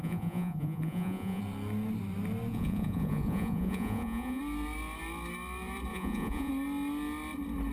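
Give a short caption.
Rear-wheel-drive BMW E30's engine revving hard and easing off again and again as the car is driven flat out round a cone course.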